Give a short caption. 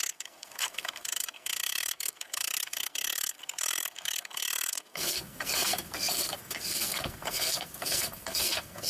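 Hand woodworking: quick, repeated strokes of an edged tool shaving and scraping wood, coming in several separate stretches.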